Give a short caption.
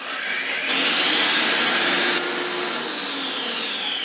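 Monsieur Cuisine Plus food processor running at top speed (speed 10), its blade grinding rolled oats into flour.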